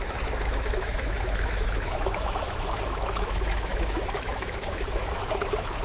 troisvierges, small stream
The sound of a small vivid stream running here under the shadow of some bigger trees. In the distance a passing train.
Troisvierges, Kleiner Fluss
Das Geräusch von einem kleinen lebhaften Bach, der hier im Schatten von etwas größeren Bäumen fließt. In der Ferne ein vorbeifahrender Zug.
Troisvierges, petit ruisseau
Le son d’un petit ruisseau vif coulant ici à l’ombre de gros arbres. Dans le lointain, on entend un train qui passe.
Project - Klangraum Our - topographic field recordings, sound objects and social ambiences
Troisvierges, Luxembourg, 11 July